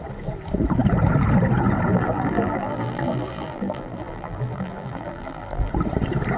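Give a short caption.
A scuba diver's regulator breathing, heard underwater.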